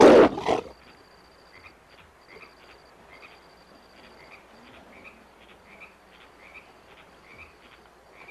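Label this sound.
frogs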